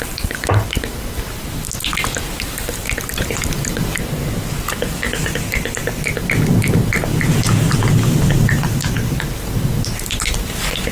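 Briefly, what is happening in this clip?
Hair being combed and handled close to the microphone: a dense, irregular crackling and scratching with occasional louder snaps.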